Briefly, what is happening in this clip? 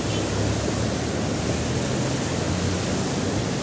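Swollen, muddy river in flood rushing below a bridge: a steady, loud noise of fast churning water, the river in spate after heavy rains.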